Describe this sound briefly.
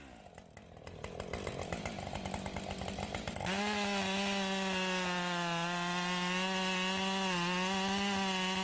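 Two-stroke chainsaw cutting into a tree trunk at full throttle in several passes. Between passes it drops back toward idle, and in one pass the pitch wavers as the chain bogs under load.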